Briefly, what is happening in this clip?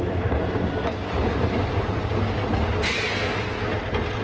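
Glasgow Corporation double-deck electric tram No. 1282 running slowly towards and past on street track: a steady low hum from the car, getting louder as it comes close, with clicks and knocks as the wheels cross rail joints and pointwork.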